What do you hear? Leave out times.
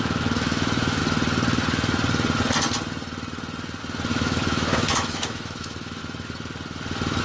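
Coconut-shell peeling machine running.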